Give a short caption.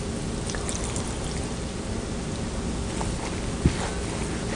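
Chicken broth poured softly from a glass jug onto crumbled cornbread dressing in a glass bowl while a big metal spoon stirs the wet mix.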